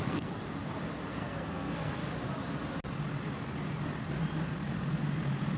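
Low, steady background noise with no distinct source, and one faint click about halfway through.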